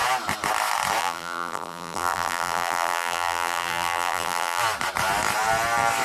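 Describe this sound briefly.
Engine of a homemade motorised saw running hard while sawing ulin (Bornean ironwood), its pitch wavering under the load.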